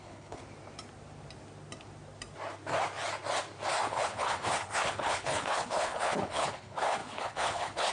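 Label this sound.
rag on canvas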